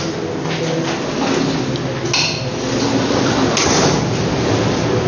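Two sharp knocks over a faint steady background: a short click about two seconds in, then a louder knock with a brief scraping rustle about three and a half seconds in.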